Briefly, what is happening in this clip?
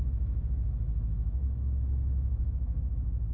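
Steady low rumble of a heavy truck's engine and tyres, heard from inside the cab while driving.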